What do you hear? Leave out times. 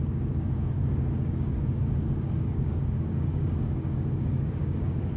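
Semi truck running steadily on the road: a constant low diesel engine drone with no change in pitch.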